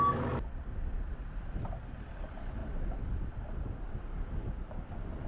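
Wind buffeting the microphone over a low rumble. It opens with the tail of a JCB telehandler's reversing beep and engine, cut off sharply about half a second in.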